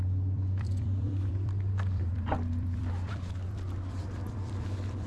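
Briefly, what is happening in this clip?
A car engine idling with a steady low drone that slowly fades, with footsteps and small clicks over it.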